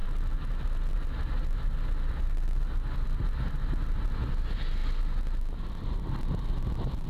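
Road and engine noise heard from inside a moving Peugeot car: a steady low rumble.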